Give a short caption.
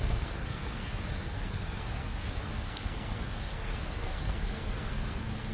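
Crickets chirping in a steady, rapid high trill, over a low steady rumble.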